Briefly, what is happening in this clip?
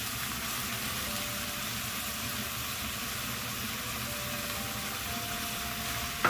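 Food sizzling as it fries in a pan, a steady hiss.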